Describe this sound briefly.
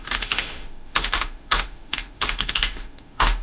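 Typing on a computer keyboard: runs of quick keystrokes in clusters.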